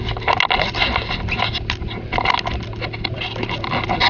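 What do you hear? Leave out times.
Scattered clicks, knocks and scrapes of gear being handled aboard a boat, over a steady low hum.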